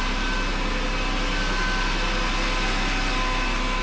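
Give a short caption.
A concrete mixer truck running at the kerb.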